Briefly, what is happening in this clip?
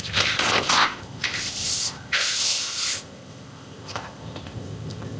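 A paper notebook page being turned by hand.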